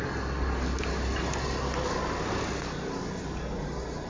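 Steady low rumble with a faint noisy hiss, easing slightly over the few seconds, with a few faint light ticks.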